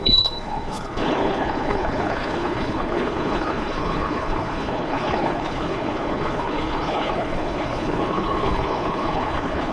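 An induction cooktop beeps briefly as its touch control is pressed, then starts heating with a steady whirring hum from about half a second in. A silicone spatula stirs milk and corn in the pan over it.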